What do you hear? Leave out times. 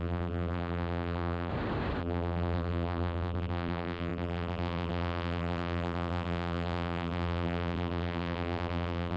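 Kymco Racing King 180 scooter's single-cylinder engine running in city traffic, heard from the rider's seat with road noise.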